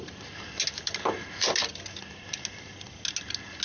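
Light metallic clicks and clinks, about half a dozen spaced unevenly, from hands working an electric fuel pump's fittings and wire connections while it is being removed.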